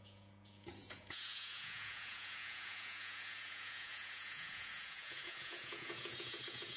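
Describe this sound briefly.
HighTex 733CS extra-heavy-duty walking-foot industrial sewing machine stitching through thick polyester webbing sling in three runs, with a rapid rhythmic clatter.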